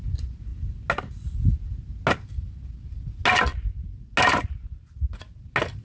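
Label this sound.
hatchet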